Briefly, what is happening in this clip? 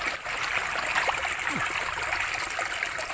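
Shallow stream trickling over rocks, with scattered small splashes and sloshing as someone wades through it in rubber boots and dips electrofishing poles into the water.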